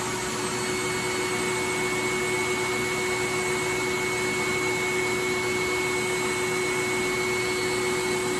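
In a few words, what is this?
vacuum motor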